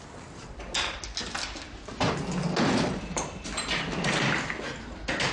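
Keys clicking in a door lock, then the front door being opened and shut, with a run of knocks and clatter; the loudest knock comes about two and a half seconds in.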